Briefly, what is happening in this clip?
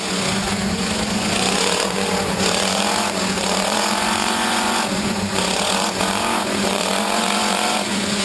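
Steady hum of a hexacopter's motors and propellers, with a truck engine revving up and falling back again and again beneath it.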